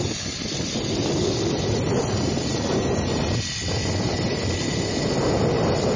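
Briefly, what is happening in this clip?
Mini dirt bike's small motor running steadily as it rolls along, with wind noise on the microphone mixed in.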